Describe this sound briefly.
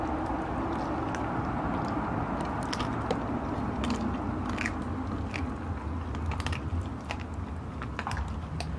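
A Dalmatian chewing and crunching on a hard chew, with irregular sharp cracks each time it bites down, over a steady background noise.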